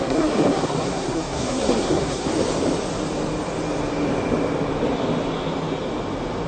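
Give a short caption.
JR East 200 Series Shinkansen train pulling into the platform, its cars rolling past with a steady rumble and a faint high squeal as it slows, gradually growing quieter.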